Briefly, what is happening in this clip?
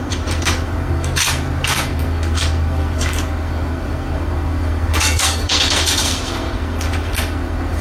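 Scattered sharp clicks and light clinks of small parts being picked through in a plastic parts organizer.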